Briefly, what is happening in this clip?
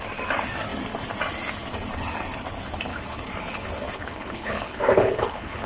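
Egg curry simmering and sizzling in a kadai, with a wooden spatula stirring and knocking against the pan a few times.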